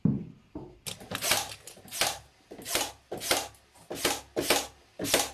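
Cordless brad nailer firing brads into a pine leg and MDF panel, a rapid run of sharp shots about two to three a second, with a single knock of the board just before the shots begin.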